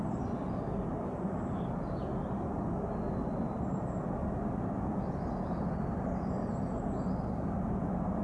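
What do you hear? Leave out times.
Steady outdoor background rumble with small birds chirping now and then.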